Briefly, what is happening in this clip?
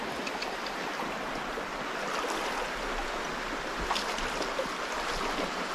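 Shallow stream water running and rippling steadily.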